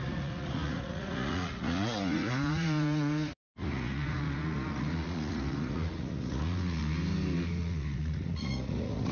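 Enduro dirt bike engines revving, the pitch rising and falling again and again as the bikes ride the dirt track. The sound drops out briefly just under three and a half seconds in.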